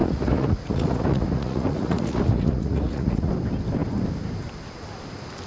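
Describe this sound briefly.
Wind buffeting the camcorder microphone, a gusty low rumble that rises and falls.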